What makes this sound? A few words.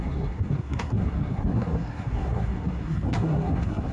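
wind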